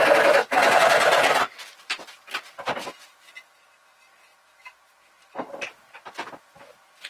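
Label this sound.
hand saw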